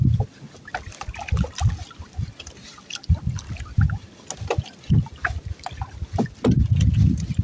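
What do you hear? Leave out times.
Irregular dull knocks and rustling on a small wooden boat as a fishing handline is hauled in hand over hand, with a few sharp clicks. The knocks come in clusters.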